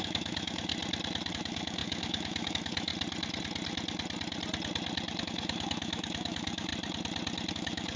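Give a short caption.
Single-cylinder 20 hp China diesel engine running steadily, driving a belt-driven irrigation water pump under load, with a rapid, even firing beat.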